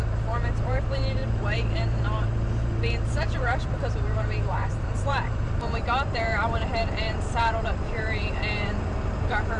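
A vehicle's engine and road drone inside the cabin, under voices talking. The steady low drone eases about five and a half seconds in.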